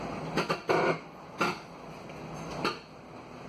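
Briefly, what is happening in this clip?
A steady low hum that cuts off suddenly.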